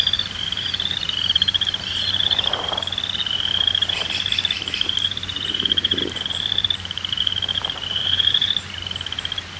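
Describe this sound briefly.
Frog chorus.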